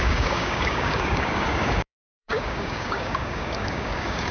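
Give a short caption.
Sea water lapping and sloshing around swimmers.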